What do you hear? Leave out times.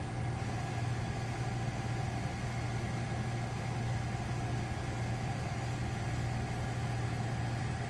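Steady low electrical hum with faint steady whine tones above it, unchanging throughout.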